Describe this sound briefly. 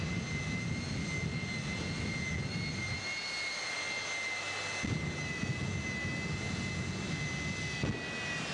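Kenworth jet truck's jet engine running while the truck stands still.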